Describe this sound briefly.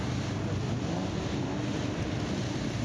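Engines of a procession of classic sports and racing cars rolling past at low speed, one after another, a loud, steady rumble.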